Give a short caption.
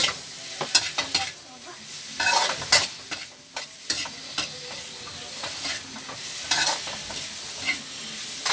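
Chopped cabbage sizzling as it is stir-fried in a pan.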